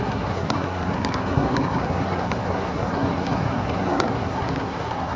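Steady outdoor background noise at a sports field: a low, even hum under a hiss, with a few faint scattered ticks.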